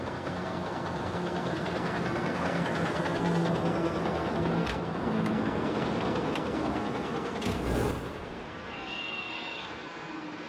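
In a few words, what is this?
truck engine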